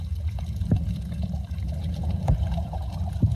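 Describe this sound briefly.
Underwater ambience picked up by a submerged camera: a steady low water rumble with scattered clicks and knocks.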